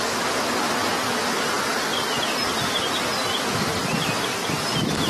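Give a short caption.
Steady faint hum of honey bees foraging in the crowns of flowering black locust trees.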